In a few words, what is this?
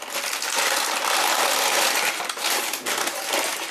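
running water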